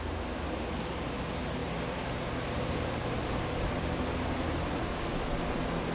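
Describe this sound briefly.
Water-damage drying equipment running: air movers and dehumidifiers making a steady rush of air over a low hum.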